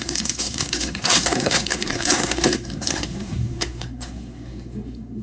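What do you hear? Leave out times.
A Panini Playoff trading-card pack's shiny wrapper crinkling and tearing open.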